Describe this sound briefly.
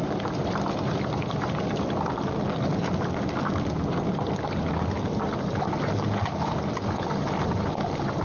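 Whole catfish deep-frying in a wok of hot oil: a steady, dense sizzle and crackle of bubbling oil.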